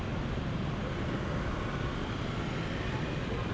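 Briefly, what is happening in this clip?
Steady rumble of motor scooter traffic heard from a moving motorbike: engine and road noise, heaviest in the low end.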